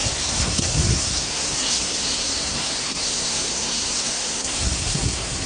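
Outdoor natural ambience: a steady high hiss with a couple of faint short bird chirps, and low rumbles on the microphone about half a second in and again near the end.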